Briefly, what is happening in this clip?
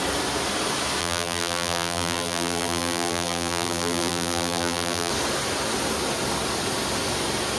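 Grout-cleaning machine spraying pressurized water onto bathroom tile grout, a steady rushing hiss at an even level throughout.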